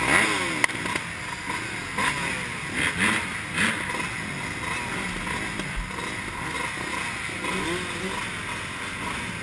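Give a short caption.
A pack of dirt bike engines idling at a motocross starting gate.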